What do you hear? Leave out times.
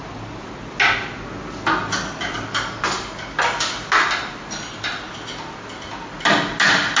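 Hammer blows at an aluminium window frame being fitted, sharp strikes with a short metallic ring.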